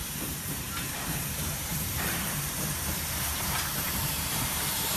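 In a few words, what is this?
steam locomotive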